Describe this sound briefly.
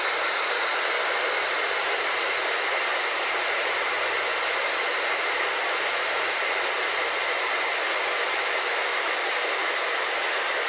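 Weather radio receiver playing steady hiss over an open channel where the live warning audio failed to transmit.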